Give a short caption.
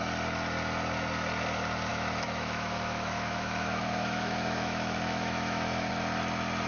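Small engine of a portable abrasive-disc rail-cutting saw running at a steady speed. The cutting wheel is not yet in the rail.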